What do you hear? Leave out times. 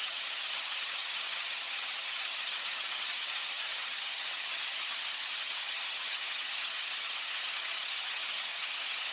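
Small waterfall: a curtain of water and thin falling strands splashing onto stepped rock ledges, a steady, bright hiss that does not change.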